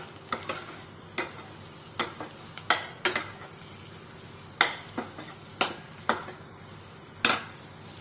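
A spoon stirring ground spices through frying onions in a pan, scraping and clinking against the pan about a dozen times at irregular intervals over a steady sizzle.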